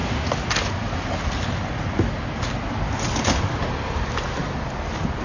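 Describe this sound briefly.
Scattered clicks and light rattles of straps, buckles and hooks as a Saris Bones trunk-mounted bike rack is unfastened from a car's hatch, over a steady outdoor rumble.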